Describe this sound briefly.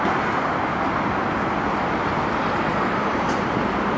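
Steady city street ambience.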